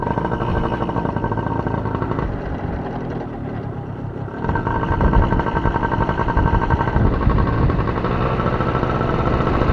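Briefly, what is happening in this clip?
Paramotor engine and propeller idling steadily.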